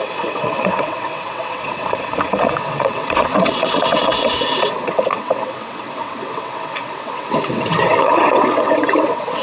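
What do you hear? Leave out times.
Scuba diver breathing through a demand regulator underwater: a hissing inhalation.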